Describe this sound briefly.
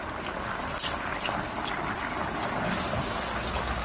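Sauce sizzling and bubbling in a hot wok as it is stirred with a spatula, with a few sharp scrapes and knocks of the spatula.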